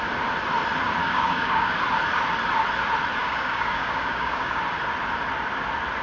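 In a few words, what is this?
background noise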